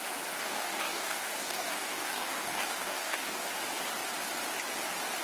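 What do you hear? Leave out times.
Shallow mountain brook rushing steadily over and around rocks.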